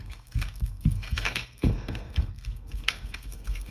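Paper rustling with irregular soft taps and dabs as colour is dabbed onto a sheet by hand, several sharper taps among them.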